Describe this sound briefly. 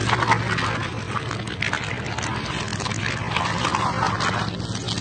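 Car tyre crushing thin plastic trays of coloured gel: plastic crackling and snapping with wet squishing, over a faint steady low hum.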